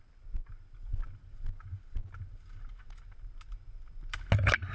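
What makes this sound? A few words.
footsteps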